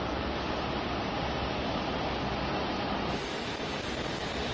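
Steady, even rushing noise in an Airbus A380 cockpit while the jet taxis, cutting in suddenly at the start.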